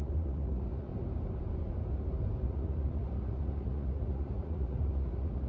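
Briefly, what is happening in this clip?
Steady low rumble of a car cruising at freeway speed, heard from inside the cabin: tyre, road and engine noise.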